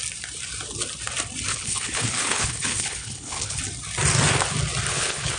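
Dry fallen leaves crackling and rustling under macaques' feet and hands as they move about, in many short irregular crackles over a steady high hiss.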